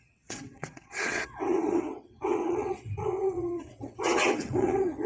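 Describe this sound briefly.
Animal calls.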